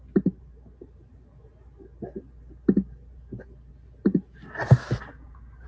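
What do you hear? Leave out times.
Scattered clicks and knocks, about seven of them at uneven intervals.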